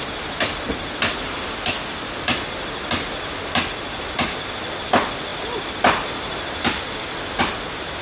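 A hand tool, such as a hoe or pick, striking stony ground again and again in a steady rhythm, about three strokes every two seconds. A steady high-pitched buzz runs underneath.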